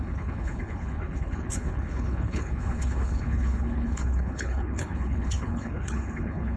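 Steady low rumble of an idling engine, with scattered sharp clicks over it.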